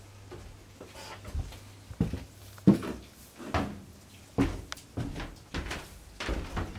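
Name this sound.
footsteps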